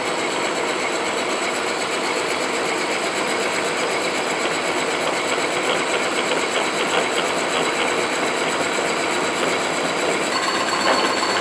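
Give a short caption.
Kearney & Trecker Milwaukee Model H horizontal milling machine running, its face mill taking a roughly 100-thousandths facing cut across bronze bearing castings, with a steady gear whine under the chatter of the cut.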